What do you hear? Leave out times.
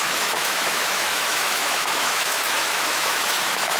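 Steady rain falling, an even hiss with scattered individual drops ticking.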